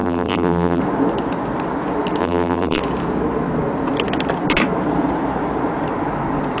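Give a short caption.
Small clicks and knocks from handling a vintage Metamec electric clock as fingers turn the brass setting knobs on its back.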